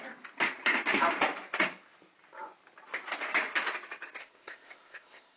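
A hollow plastic toy knocking and clattering in quick, irregular knocks as a toddler handles it, with a second run of clatters as it tumbles to the floor about three seconds in.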